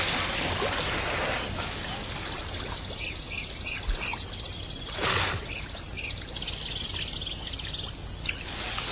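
Hippopotamuses diving, with water splashing in several rushes: at the start, about five and a half seconds in and near the end. Behind it are a quick run of four short bird chirps about three and a half seconds in and a steady high insect trill.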